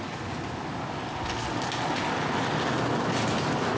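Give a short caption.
Light rain: a soft steady patter with scattered drips and ticks.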